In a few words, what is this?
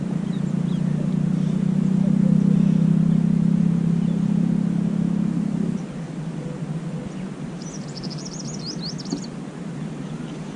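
outdoor ambience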